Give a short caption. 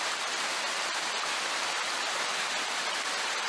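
Light rain falling steadily in a forest: an even hiss of many small drops that does not let up or change.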